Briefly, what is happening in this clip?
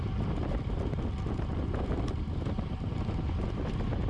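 Wind buffeting a bike-mounted action camera's microphone while racing on a road bike.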